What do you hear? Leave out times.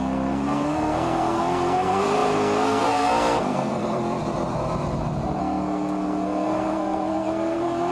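Race car engine heard from inside the cockpit under hard acceleration.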